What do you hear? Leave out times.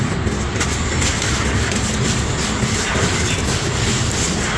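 Dry, crumbly sand-cement lumps crushed and rubbed apart by bare hands, giving a continuous gritty crunching with many small crackles as grains and crumbs trickle onto the dusty floor.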